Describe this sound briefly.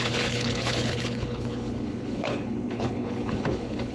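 Kitchen prep sounds: utensils and dishes clicking and knocking now and then.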